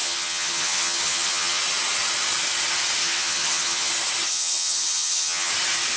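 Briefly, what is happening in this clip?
High-speed CNC spindle driving a DRB230 R0.5 long-neck ball end mill through tough pitch copper, a steady hiss of oil mist and cutting over a faint hum, through roughing and finishing passes.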